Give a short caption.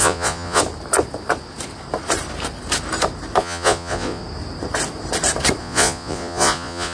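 Irregular sharp clicks, snaps and scrapes of something being handled or cut by hand, over a faint steady high tone.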